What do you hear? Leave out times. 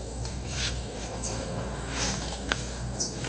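Insects droning steadily at a high pitch, with a few light footsteps and scattered faint ticks and short chirps.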